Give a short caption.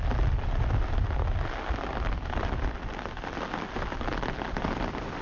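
Heavy rain pouring down, a dense steady hiss of drops.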